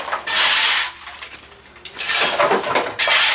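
A shovel scraping up broken brick and mortar rubble and dumping it into a metal wheelbarrow: four gritty scraping and rattling strokes of about half a second each.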